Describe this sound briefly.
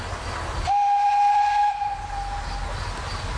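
Industrial steam locomotive approaching with a coal train, heard over a steady low rumble.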